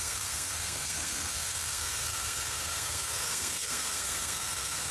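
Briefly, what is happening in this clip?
Compressed-air gravity-feed paint spray gun spraying paint onto a car body panel: a steady hiss of air and atomised paint.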